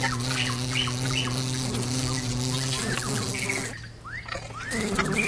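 Insect buzzing: a steady low hum with overtones that fades out about three seconds in and returns, wavering, near the end. Short high chirps sound over it throughout.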